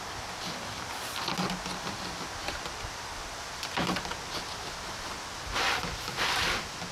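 Utility knife blade scraping along the seam of a vinyl siding corner trim piece, cutting off its mounting flange. Sharp clicks come about one and a half seconds in and, louder, about four seconds in, and there are two short rasping scrapes near the end.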